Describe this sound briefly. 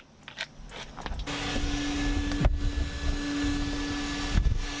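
Rotating lawn sprinkler spraying water under a vehicle, its hiss coming in separate bursts as the jet sweeps past.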